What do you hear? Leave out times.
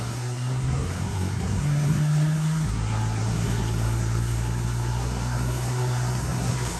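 Engines of 4x4 SUVs and a tractor labouring through deep mud, revving up and dropping back several times, with mud splashing from the wheels.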